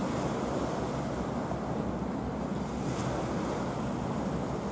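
Steady wind and sea waves, with wind rumbling on the microphone.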